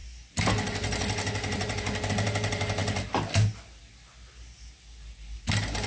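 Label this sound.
sewing machine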